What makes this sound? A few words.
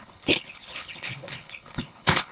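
nail gun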